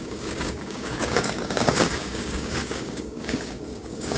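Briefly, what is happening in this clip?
Crinkling and rustling of the foil outer jacket of an insulated flexible vent duct being handled and pressed by gloved hands, in irregular short bursts.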